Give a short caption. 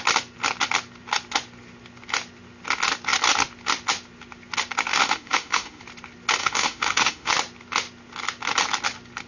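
Freshly tensioned DIY 3x3 Rubik's cube turned fast in a speed solve: rapid clicking and clacking of the plastic layers in quick runs with short pauses.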